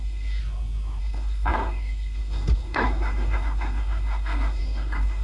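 Handling noise on a repair bench: soft rustling and brushing sounds with a sharp click a little before halfway, over a steady low hum.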